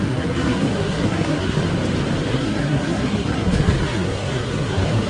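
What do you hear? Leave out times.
Steady low rumble of road and wind noise inside a car's cabin as it drives over a snow-covered road in strong gusting crosswinds.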